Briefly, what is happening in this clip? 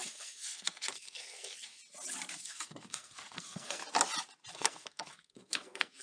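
Bone folder burnishing the score lines of heavy cardstock, with the card creased and folded along them: a long run of irregular papery scrapes and rubs with short pauses between strokes.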